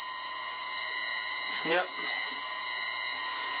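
Electric lathe motor run from a VFD at 10 Hz, giving a steady high-pitched whine of several even tones. The lathe spindle is held by hand at its stepped pulley, so the V-belt slips on the small motor pulley.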